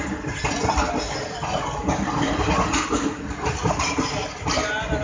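Passenger coaches of an express train rolling past at close range: a steady rumble with irregular clicking and clanking from the wheels running over the rails.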